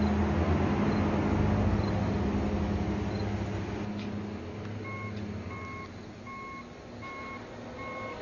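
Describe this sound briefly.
A vehicle running.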